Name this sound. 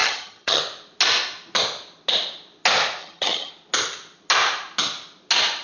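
tap shoes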